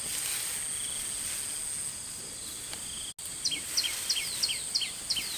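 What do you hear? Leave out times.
Outdoor ambience: a steady, high insect drone that breaks off now and then.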